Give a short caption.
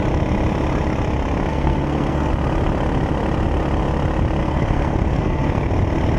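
Racing kart engine heard on board at racing speed, running hard with its pitch rising and falling as the driver works the throttle through corners and straights.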